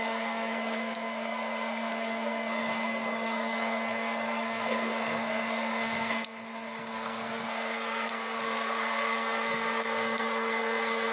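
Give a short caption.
Hot-air popcorn popper running as a coffee roaster, beans tumbling in its chamber: a steady motor hum with rushing air, and a few faint clicks.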